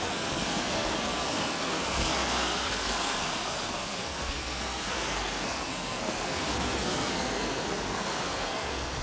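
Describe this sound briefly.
Small sea waves breaking and washing up on a sandy shore. The steady hiss of surf swells and eases in slow waves.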